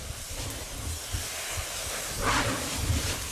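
Lava spattering from Kilauea's Fissure 16 spatter cone: a continuous hissing rush over an uneven low rumble, with a louder gush about two seconds in.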